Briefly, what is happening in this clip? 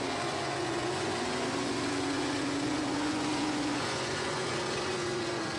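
Engines of two lifted mud trucks straining at high revs in a tug-of-war pull.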